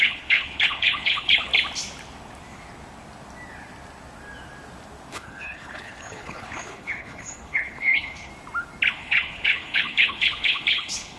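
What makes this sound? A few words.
songbird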